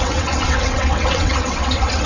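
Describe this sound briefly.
Steady rain falling in a garden, with scattered drips on leaves and pots and a constant low rumble underneath.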